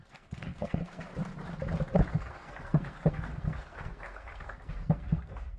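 Audience applauding: a dense patter of many hands clapping with a few louder single claps standing out, tapering off near the end.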